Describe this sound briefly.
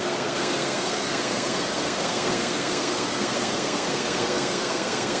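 Steady hiss with a faint low hum underneath and no distinct events.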